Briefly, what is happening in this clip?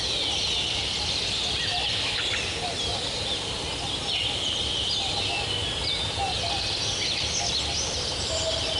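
Many small birds chirping and singing at once in a birch forest: a dense, faint chorus of short calls and trills, over a low steady hum.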